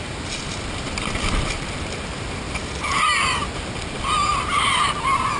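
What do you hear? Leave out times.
Gulls calling: short, scattered squawks.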